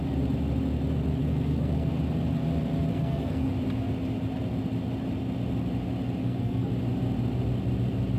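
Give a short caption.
Scania K380 coach's rear-mounted DC12 06 inline-six diesel engine (380 hp) running under way, heard from inside the cabin as a steady drone.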